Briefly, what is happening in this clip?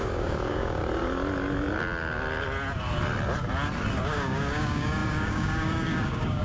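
2015 KTM 125 SX single-cylinder two-stroke dirt bike engine running hard on track, its pitch climbing and dropping again and again as the rider works the throttle and shifts. Wind rumbles on the microphone.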